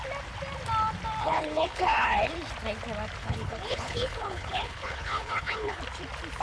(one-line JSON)
{"title": "Weikerlseestraße, Linz, Austria - Children direct and play with water flows. Its intense", "date": "2020-09-05 15:02:00", "description": "This hillside has been constructed to channel water downwards from a pumped source at the top. The channels can be blocked by small sluice gates that dam the water behind them. Children get really serious about controlling the water flow, lifting the gates to send it in different directions, waiting for enough to build up before releasing to the next level and planning moves into the future. Arguments over what to do and who is to do it, get pretty heated. So adult.", "latitude": "48.26", "longitude": "14.36", "altitude": "249", "timezone": "Europe/Vienna"}